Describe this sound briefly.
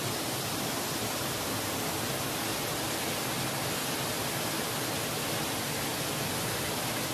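A waterfall about 8 to 10 metres high pouring into a rock-walled plunge pool: a steady, even rush of falling water.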